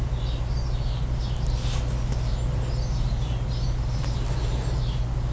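Steady low hum with faint, irregular high chirps and two brief high squeaks, about three and about four and a half seconds in.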